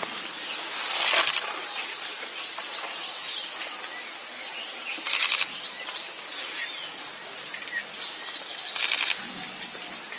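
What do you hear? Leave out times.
Outdoor natural ambience: a steady high hiss with bird chirps here and there and occasional short rustles or knocks.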